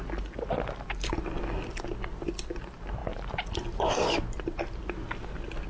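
A person chewing a full mouthful of noodles and boiled egg close to the microphone, with steady wet smacks and clicks of the mouth. One brief, louder breathy burst comes about four seconds in.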